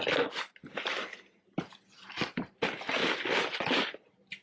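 Paper and plastic candy packaging rustling and crinkling in short irregular bursts as items are pushed into a paper bucket.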